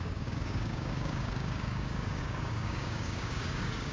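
Busy street-market background noise: a steady low rumble of traffic.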